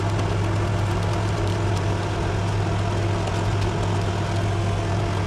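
A steady low hum, with faint snips of scissors cutting through a paper pattern.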